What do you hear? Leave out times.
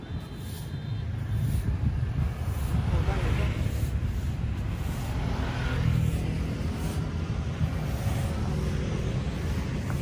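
Street traffic of motorbikes and cars passing.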